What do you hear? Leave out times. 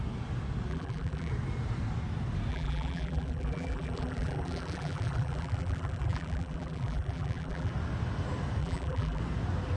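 Steady low rumble of road traffic.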